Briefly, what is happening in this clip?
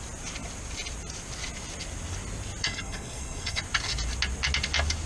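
Hand tools clicking and knocking on metal as bolts are worked on the underside of the car, with irregular light ticks.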